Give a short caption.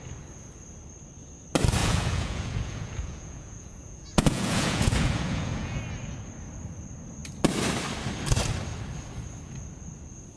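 Aerial fireworks shells bursting in a display.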